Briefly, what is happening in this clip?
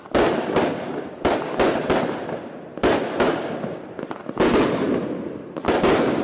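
Heavy Legend 16 firework cake firing its shots in a quick, irregular string.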